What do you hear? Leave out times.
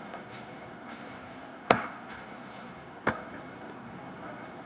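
Hands rolling and coiling soft bread dough on a silicone baking mat: quiet handling rustle with three sharp taps.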